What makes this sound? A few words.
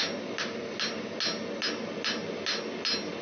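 hammer on anvil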